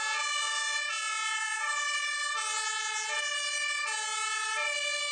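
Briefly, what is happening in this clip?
Several fire-engine two-tone sirens sound at once, out of step with one another.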